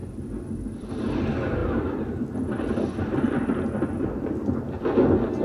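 Film soundtrack of a space scene played through a Samsung HW-H450 wireless soundbar and subwoofer and picked up in the room: a deep rumble that swells and fades, loudest near the end, then cuts off.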